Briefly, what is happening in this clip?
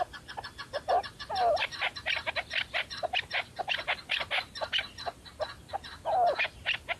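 Chukar partridge calling.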